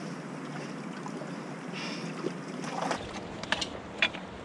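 Steady rush of flowing river water, with a few light clicks and knocks in the last second or two.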